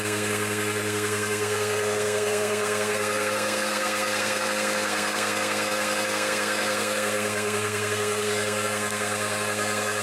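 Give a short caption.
A Mitsubishi car's engine idling steadily with the hood open, running with apple juice poured into its oil filler in place of engine oil.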